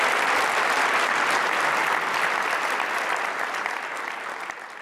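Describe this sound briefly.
Audience of conference attendees applauding steadily after a speech.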